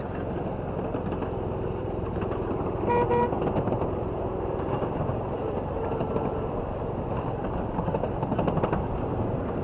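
Ride-on miniature train rolling along its track, with a steady rumble and clatter from the riding cars. About three seconds in, the locomotive gives a short toot.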